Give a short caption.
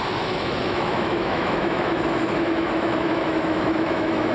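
Moscow Metro train running loudly through the station.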